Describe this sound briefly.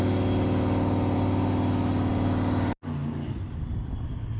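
Supercharged big-block Mopar V8 of a 1952 Plymouth street drag car, running loud under way.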